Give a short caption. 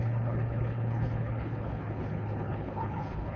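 Muffled low rumble of an airliner pushback on the apron, heard through terminal glass.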